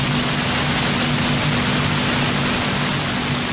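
Room tone of a lecture hall: a steady hiss with a low, even hum, from the microphone and sound system.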